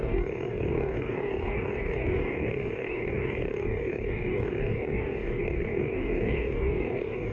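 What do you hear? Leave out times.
Steady running noise inside the cabin of an E4 series Max double-deck Shinkansen travelling at speed: an even, unbroken rumble with a steady drone.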